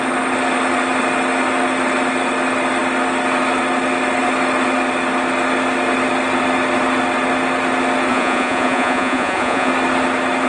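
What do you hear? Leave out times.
Milling machine running steadily under a facing cut on a locomotive cylinder casting, its drive giving a constant whine over the cutting noise.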